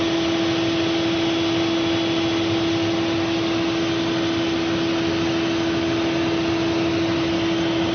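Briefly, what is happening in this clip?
Asphalt plant machinery running: continuous motor and engine noise, with a steady mid-pitched hum through a long middle stretch.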